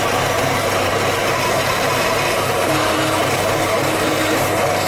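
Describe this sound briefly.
Small electric scroll saw running steadily as it cuts a white template board to the profile of a plaster model.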